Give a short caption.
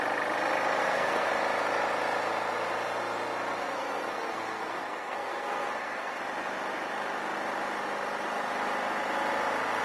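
BMW G650 GS single-cylinder motorcycle engine running under way, its pitch rising and falling as the bike speeds up and slows.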